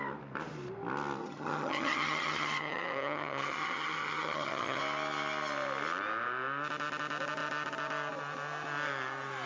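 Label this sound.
motorcycle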